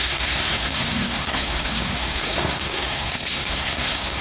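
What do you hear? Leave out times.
Chicken wings sizzling on a charcoal grill grate, a steady hiss with frequent sharp crackles and pops as fat spits onto the coals.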